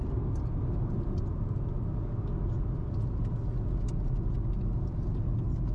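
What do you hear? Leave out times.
A car driving, a steady low rumble of engine and road noise.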